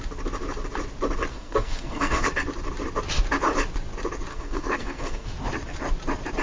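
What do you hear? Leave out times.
Fine steel nib of a MaJohn P136 fountain pen scratching across notebook paper in quick writing strokes: a light, irregular rasp, a short burst with each stroke and brief gaps between words.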